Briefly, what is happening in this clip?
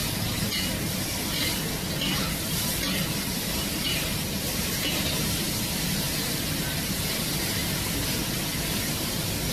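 Sliced fresh mushrooms sizzling in a steel wok over a gas flame, stir-fried with a metal spatula.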